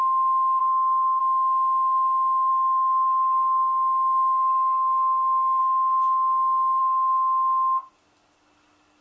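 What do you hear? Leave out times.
NOAA Weather Radio warning alarm tone.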